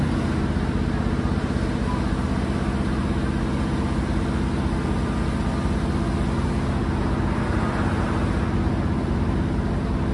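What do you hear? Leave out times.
Class 150 Sprinter diesel multiple unit's underfloor diesel engine running under power, heard from inside the carriage with wheel and rail noise.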